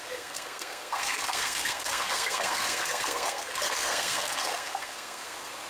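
Water splashing and trickling in a burst of several seconds, with many quick crackling strokes, loudest twice.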